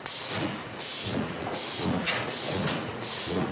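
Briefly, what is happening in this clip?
Fully automatic six-track T-shirt bag making machine running.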